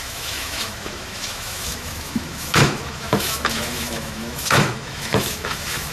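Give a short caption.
Handfuls of minced beef mixture being lifted and slapped back down onto the pile on a metal tray during kneading.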